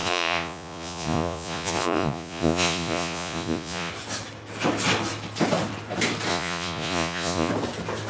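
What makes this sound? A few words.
handling noise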